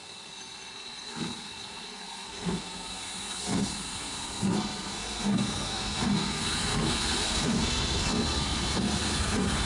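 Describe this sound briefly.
BR Standard Class 4 2-6-4 tank engine 80151 starting away with a train.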